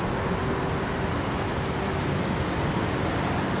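Steady outdoor traffic noise: an even, unbroken rushing hiss, with a faint steady hum during the first half.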